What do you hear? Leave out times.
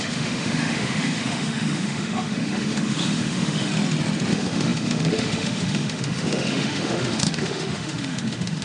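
Many motorcycle engines running as a procession of bikes rolls slowly past.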